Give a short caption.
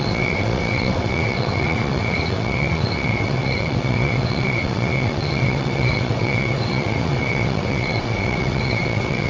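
Night ambience.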